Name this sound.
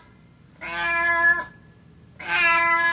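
cat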